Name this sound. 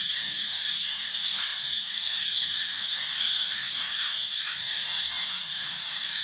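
insects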